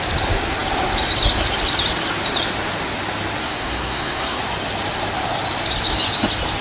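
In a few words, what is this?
bird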